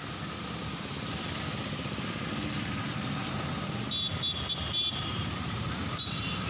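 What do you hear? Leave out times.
Steady road-traffic noise with a low rumble of passing vehicles.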